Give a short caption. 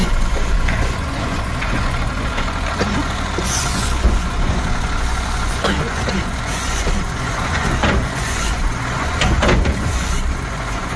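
Garbage truck with its diesel engine running steadily. Short hisses and clanks come again and again over it, with an air brake tag among them.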